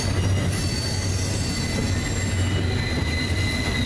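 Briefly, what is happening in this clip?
Freight cars of a Norfolk Southern train rolling past close by: autorack cars giving way to double-stack intermodal well cars. A steady rumble and clatter of steel wheels on rail runs throughout.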